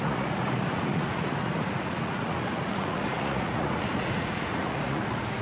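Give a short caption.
Strong, steady wind of a snowstorm blowing through the treetops.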